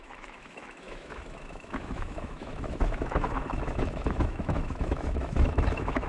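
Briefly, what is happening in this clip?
Haibike SDURO FullNine electric mountain bike riding a slippery forest trail.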